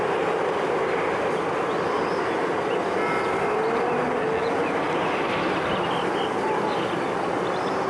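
Steady rumble of a passenger train's coaches rolling over the rails of a viaduct, hauled by an SBB Crocodile electric locomotive, with a faint rising tone about three seconds in.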